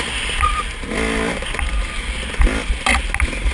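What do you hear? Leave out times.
Off-road dirt bike engine ridden hard along a rough trail, its revs rising and falling again and again as the throttle is worked. Frequent knocks and rattles come from the bike jolting over bumps.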